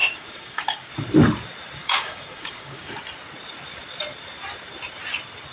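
Spoons and plates clinking and tapping faintly in a scatter of light clicks while food is served and eaten, with a dull thump about one and a half seconds in and a sharper clink just after.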